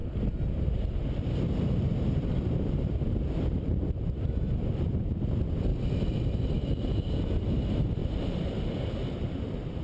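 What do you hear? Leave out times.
Wind from a paraglider's flight buffeting the camera microphone: a steady low rumble of rushing air.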